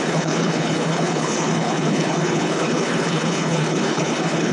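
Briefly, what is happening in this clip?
Steady hum of air conditioning and fans in a small shop.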